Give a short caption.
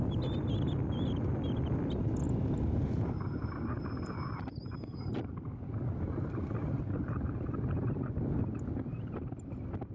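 Wind buffeting the microphone of a camera on a moving motorcycle, with the motorcycle's engine running underneath.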